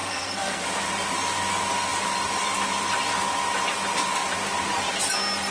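Xhorse Dolphin XP-005 automatic key machine tracing an original key during key learning: the motors drive the clamp carriage against the probe with a steady high whine that starts about a second in. A couple of short clicks come near the end.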